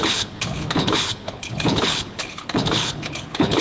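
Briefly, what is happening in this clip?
Metal-stamping press line running, steel strip feeding in as oil filter end plates are punched out: a continuous fast, uneven metallic clatter of strikes and clinking parts.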